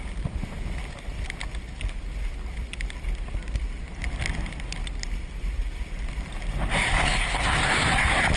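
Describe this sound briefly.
Azub recumbent trike's tyres rolling through snow and slush, with wind on the microphone.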